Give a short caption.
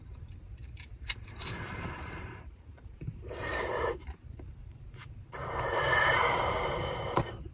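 Bubblegum bubble being blown: a few short breathy puffs of air through the lips.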